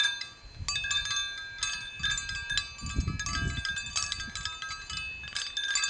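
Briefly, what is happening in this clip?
Hard drive platter wind chime swinging in the breeze.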